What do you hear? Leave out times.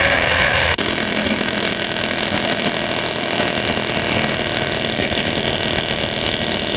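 Small garden-tractor engine idling steadily.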